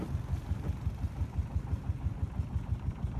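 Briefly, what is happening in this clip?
Long-tail boat's engine running steadily with an even chugging beat, heard from on board.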